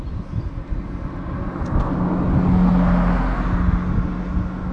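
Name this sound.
vehicle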